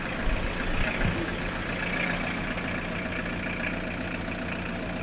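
Vehicle engine idling steadily amid street traffic noise, with a couple of brief low bumps about half a second in.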